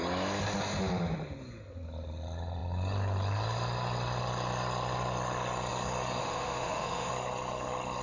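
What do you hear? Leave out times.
Portable fire pump engine revved up and down several times.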